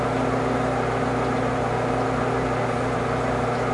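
Steady low machine hum made of a few level pitches, with a sharp click near the end.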